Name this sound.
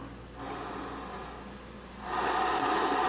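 accordion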